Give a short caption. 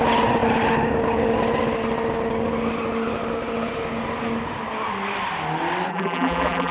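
Turbocharged Mazda Miata four-cylinder held at high revs as the car spins donuts, with tires squealing and skidding.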